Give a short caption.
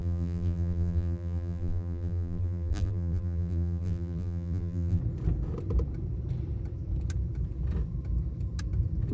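Steady low road and engine rumble of a Nissan March (Micra) driving, heard from inside the car.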